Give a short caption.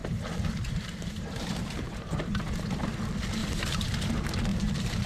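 Specialized Kenevo Expert e-mountain bike with a Fox 40 fork descending a rocky downhill trail: a constant rattle and clatter of tyres, fork and frame knocking over rocks, under a heavy wind rumble on the GoPro's microphone.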